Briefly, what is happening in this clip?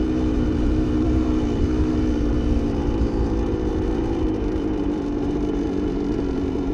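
1987 Yamaha YZ125's two-stroke single-cylinder engine running under way on a dirt trail, heard from the rider's helmet, its pitch rising and falling as the throttle opens and closes.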